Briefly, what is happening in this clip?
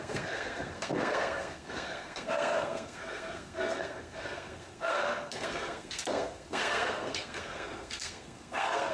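A woman breathing hard through repeated dumbbell squats.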